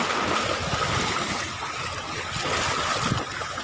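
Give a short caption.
Seawater splashing and lapping against a rocky shore, with a steady hiss and a faint, steady high tone under it.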